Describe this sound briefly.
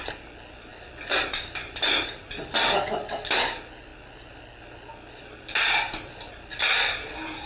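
Small toys clattering and knocking on a hard floor as a toddler handles them: about eight separate clacks at uneven intervals, some with a short ring.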